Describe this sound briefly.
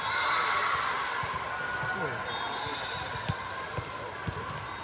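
Indoor volleyball gym: volleyballs being hit and bouncing on the court with repeated knocks, over chatter and calls from players and spectators, echoing in a large hall.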